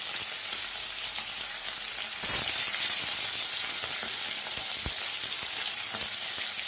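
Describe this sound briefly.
Pieces of marinated khoira fish, a hilsa-like fish, frying in hot mustard oil in a kadai: a steady loud sizzle that flares up suddenly several times as more pieces go into the oil.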